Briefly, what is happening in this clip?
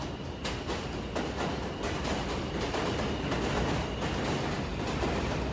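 An R160 subway train coming into an elevated station on its steel structure.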